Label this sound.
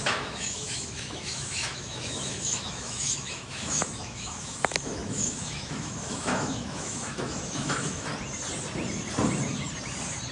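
bird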